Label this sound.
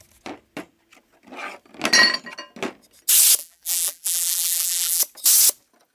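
parts washer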